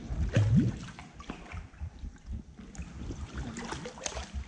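Water splashing and trickling as a person climbs out of the cave river onto wet rock, with irregular knocks and a brief rising sound just under a second in.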